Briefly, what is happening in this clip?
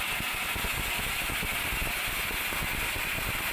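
Band sawmill running, its blade cutting lengthwise through a very large teak log with a steady mechanical noise.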